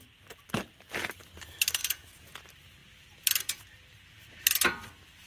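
Half-inch-drive flex-head ratchet with a 21 mm socket clicking in several short runs on a brake caliper bracket bolt, with a single knock about half a second in.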